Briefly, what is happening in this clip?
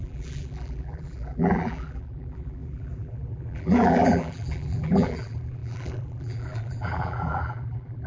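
Two dogs, a Caucasian shepherd and a boxer mix, growling in short repeated bouts as they play-fight.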